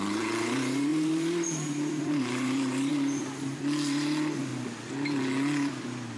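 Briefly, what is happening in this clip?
Off-road competition buggy's engine revving hard as the buggy works through mud.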